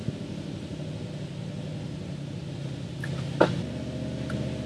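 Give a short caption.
Chevy C65 log truck's engine idling steadily.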